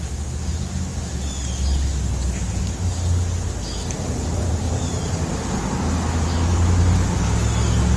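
A low, steady engine-like hum, a little louder in the second half, with several short, high bird chirps over it and a faint steady high hiss.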